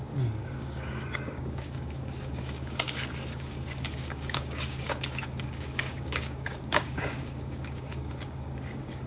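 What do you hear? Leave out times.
Paper and card packaging inserts from a smartphone box being handled: scattered light clicks, snaps and rustles. A steady low hum sits underneath.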